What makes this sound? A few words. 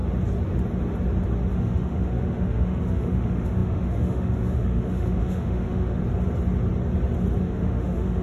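kitchen machinery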